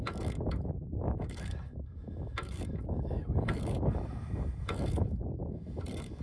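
Socket ratchet wrench tightening the nut on the bolt through a Range Rover L322's new rear upper suspension bush: a short run of pawl clicks on each back-swing of the handle, repeating about once a second.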